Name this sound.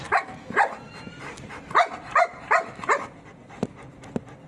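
dog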